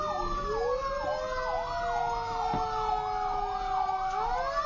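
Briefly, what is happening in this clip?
Fire truck sirens heard from inside a responding fire truck's cab.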